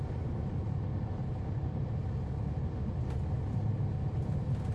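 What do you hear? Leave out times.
Interior sound of a 2011 NABI 416.15 (40-SFW) transit bus running, its Cummins ISL9 inline-six diesel and ZF Ecolife 6AP-1400B automatic transmission heard from on board as a steady low rumble.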